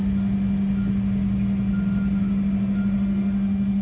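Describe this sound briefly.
Steady engine drone with a constant low hum, unchanging throughout.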